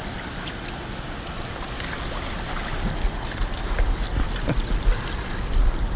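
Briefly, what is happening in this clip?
Wind buffeting the microphone over a steady rush of moving water.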